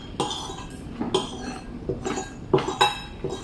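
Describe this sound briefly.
Metal cutlery clinking and scraping against a ceramic plate while eating.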